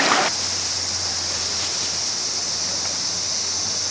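Steady outdoor ambience: an even high-pitched hiss with a faint low hum underneath. A broader rushing-water noise drops away about half a second in.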